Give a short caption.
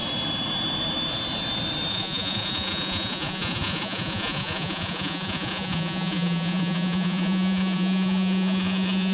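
F-16 fighter jet engine starting up on the ground: a loud, continuous jet rush with high whines that climb slowly in pitch.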